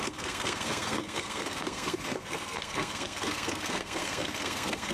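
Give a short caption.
Homemade jaw crusher running and crushing chunks of concrete, its powered jaw cycling in a fast rhythmic pulse with crunching and cracking of the concrete.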